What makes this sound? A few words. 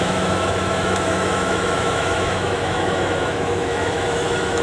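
combine harvester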